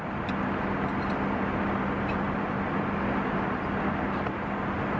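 Steady in-flight cabin noise of an airliner: a loud, even rush of air and engine noise with a constant low hum.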